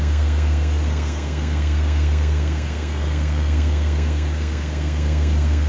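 Deep, steady drone of a stationary express train's diesel engines idling, swelling and fading about every two seconds.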